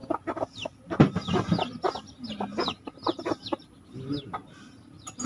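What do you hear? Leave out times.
Hands squeezing and rubbing shelled snail meat in a steel bowl to wash it.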